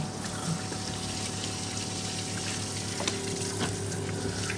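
Coin-operated drinking-water vending machine dispensing: water runs from the outlet over a steady pump hum.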